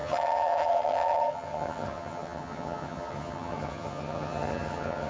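Steam locomotive's chime whistle, several tones sounding together, blown about half a second in as a longer blast followed quickly by a short one.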